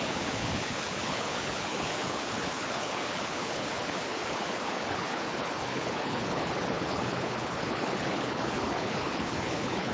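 Steady rush of white water tumbling over rocks in a small rapid, cutting off suddenly near the end.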